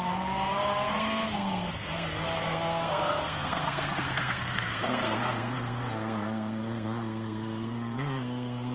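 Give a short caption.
Lada 2107 rally car's four-cylinder engine revving hard, its pitch climbing through each gear and dropping on every shift and lift, over several passes joined by sudden cuts.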